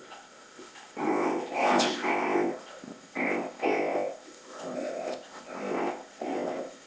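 Five-week-old puppies growling as they play-fight: a longer growl starting about a second in, then a run of short growls.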